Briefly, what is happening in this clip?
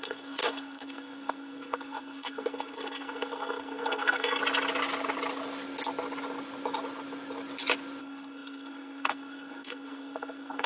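Light clicks and taps of small wooden parts handled on a workbench.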